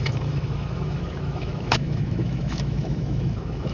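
Boat motor running with a steady low hum, overlaid by a few sharp clicks, the loudest about two seconds in.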